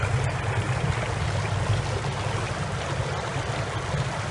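Steady splashing rush of fountain jets spraying into a shallow splash pool, over a low steady hum.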